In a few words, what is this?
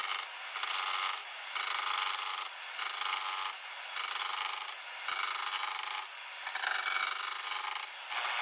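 wood lathe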